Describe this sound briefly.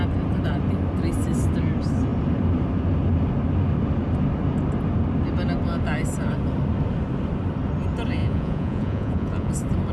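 Steady low rumble of a car's road and engine noise heard from inside the cabin at highway speed.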